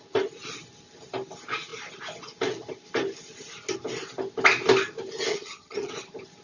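A wooden spoon stirs thick, nearly set pumpkin paste, scraping the ridged bottom of a red enamelled pot. Each stroke gives a short squeaky rasp, irregularly about one or two a second.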